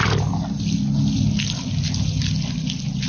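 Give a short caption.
Garden hose pouring water into a plastic bucket as it fills.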